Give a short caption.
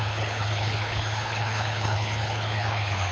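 Diesel engines of a John Deere 6930 and a New Holland TS135 tractor running steadily under load while pulling ploughs.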